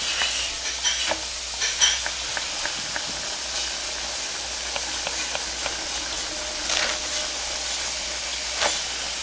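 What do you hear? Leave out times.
Food sizzling in a wok over a high gas flame, a steady hiss.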